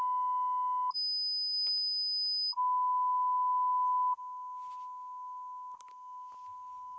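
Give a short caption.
Speakers of a 2011 Ford Explorer's Sony MyFordTouch audio system playing the diagnostic speaker walk-around test: a steady beep-like test tone passed from one speaker to the next, its loudness shifting at each change.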